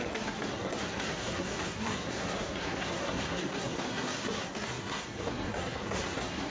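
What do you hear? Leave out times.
Double-stack container well cars of a freight train rolling past close by: a loud, steady rumble of wheels on rail with a regular rhythm of sharp wheel clicks.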